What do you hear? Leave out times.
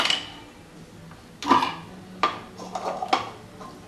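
Hollow plastic stacking cups clacking against each other and on a hardwood floor as a toddler handles them.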